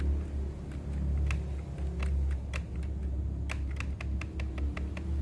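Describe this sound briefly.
Typing on a computer keyboard.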